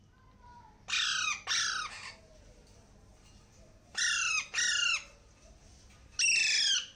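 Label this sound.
parakeet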